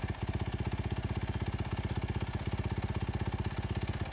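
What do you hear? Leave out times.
Dirt bike engine running steadily.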